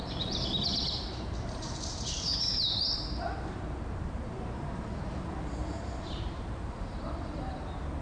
Birds in the schoolyard of Mermoz Elementary School, while children are in classrooms, quiet and calm.
Recorded with ZOOM-H4.